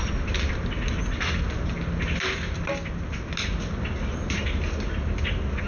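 Acorns dropping from an oak tree and landing in scattered sharp ticks and knocks. The two loudest come about two and two and a half seconds in, with a few fainter ones around them.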